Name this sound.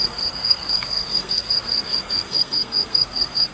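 cricket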